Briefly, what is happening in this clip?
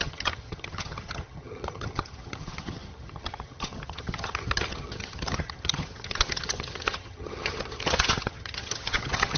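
A package squeezed and crinkled close to the microphone, giving a continuous run of soft crinkling and crackling.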